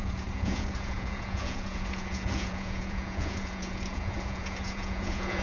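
Passenger train running on the rails, heard from inside the carriage: a steady low rumble with a constant hum and a few faint ticks.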